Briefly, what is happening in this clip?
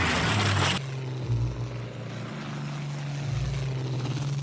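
Supermarine Spitfire's V12 piston engine droning steadily as the fighter flies low with its gear down on approach.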